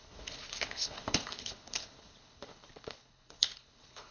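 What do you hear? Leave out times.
Light rustling and small taps of paper and cardstock as a die-cut paper snowflake is pressed onto glue dots on a card tag.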